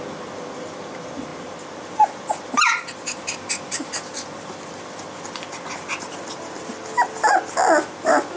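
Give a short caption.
Samoyed puppies whimpering.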